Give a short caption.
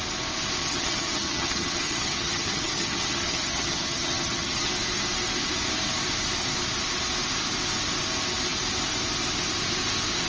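Steady mechanical hiss of a running machine.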